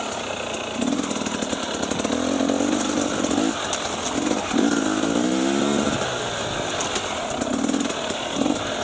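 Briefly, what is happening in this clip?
Enduro dirt bike engine revving in short throttle bursts, rising and falling in pitch, as the bike picks its way over rocks on a steep trail.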